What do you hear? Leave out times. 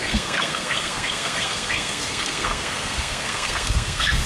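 Wind buffeting the microphone on an open canoe on a river, a steady rough rumble and hiss.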